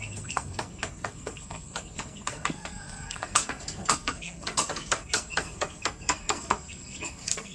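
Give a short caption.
Chickens clucking softly while they peck, with many sharp ticks throughout.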